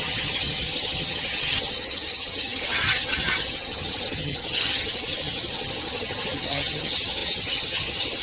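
A steady, loud hissing noise with indistinct voices and irregular low rumbles underneath.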